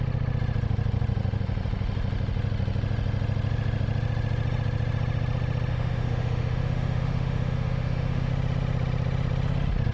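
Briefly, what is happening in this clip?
Ducati Diavel V4's V4 engine running with a steady, loud exhaust note.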